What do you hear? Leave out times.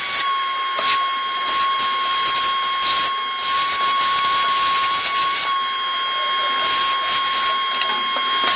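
Wet/dry shop vacuum running steadily with a high, even whine, sucking dust out of a gas furnace around the inducer motor and burners. Scattered short knocks come from the nozzle bumping and scraping the metal.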